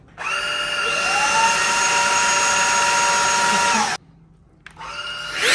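Teqqo Powerstick Plus cordless stick vacuum switched on about half a second in, its motor whine rising as it spins up and then running steadily. It is switched off abruptly about four seconds in, then switched on again and runs louder near the end.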